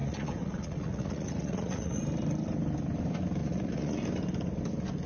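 Steady street traffic noise, with vehicle engines running in a constant low din.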